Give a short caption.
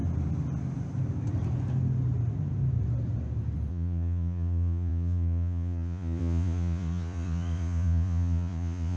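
Engines of several classic sports cars running and being revved as the cars drive off one after another, each blip of the throttle rising and falling in pitch.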